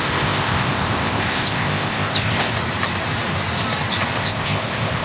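Sawmill band saw running with a steady, even noise while a log is fed toward the blade. Short high chirps sound now and then over it.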